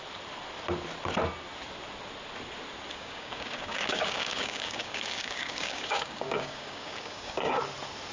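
Irregular sharp knocks and clatter of camp cooking or wood being handled, with a denser run of clattering about halfway through, over a steady background hiss.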